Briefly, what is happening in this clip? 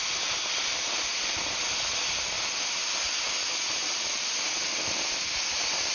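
PrimeWeld CUT60 plasma cutter running at 60 amps, cutting through half-inch steel flat bar: a loud, steady hiss of the plasma arc and air jet.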